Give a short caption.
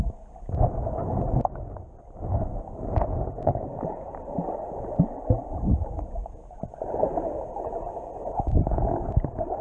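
Muffled underwater water noise while snorkelling: gurgling and sloshing with irregular low thumps as the swimmer moves through the water.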